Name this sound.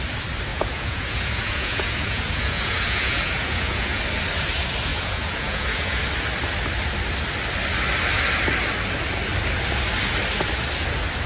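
outdoor ambience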